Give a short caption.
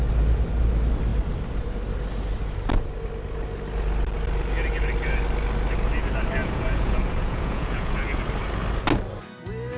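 Light-aircraft piston engine of a Cirrus being started.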